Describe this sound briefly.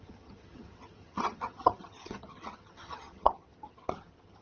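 A paper cup and crossed drinking straws being handled at close range: scattered light clicks and taps with soft rubbing, as a pin is worked through the centre where the straws cross.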